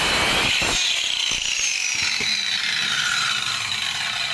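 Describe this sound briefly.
Corded circular saw cutting through plywood sheets in three long runs, its motor whine wavering with the load. It stops briefly between runs, and after the last cut the motor winds down in a falling whine.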